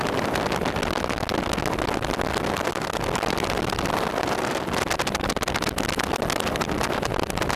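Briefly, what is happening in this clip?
Can-Am Outlander ATV engine running steadily under way, mixed with wind buffeting the microphone.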